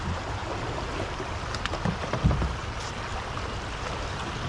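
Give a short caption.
Steady rush of flowing river water around a canoe, with a few dull low thumps.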